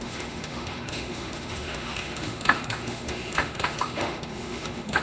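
Fork beating egg in a ceramic bowl: the tines tap and scrape against the bowl in light, irregular clicks, with a few louder taps.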